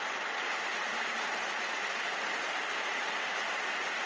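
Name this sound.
applause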